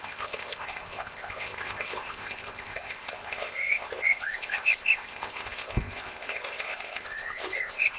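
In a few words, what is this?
shama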